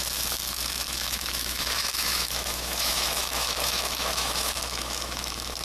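An omelet sizzling in oil in a frying pan over a gas burner as the pan is tilted and swirled. The steady hiss swells briefly about one and a half seconds in.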